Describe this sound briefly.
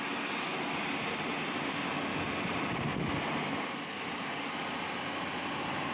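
Dredging barge's diesel engine running under way, a steady drone that grows slightly louder as the vessel passes close. Gusts of wind buffet the microphone half a dozen times.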